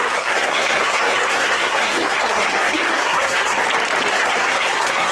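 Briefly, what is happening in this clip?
Audience applauding: many hands clapping in a steady, dense patter.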